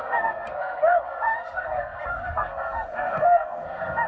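A large flock of snow geese calling: a dense, unbroken chorus of many overlapping high-pitched honks.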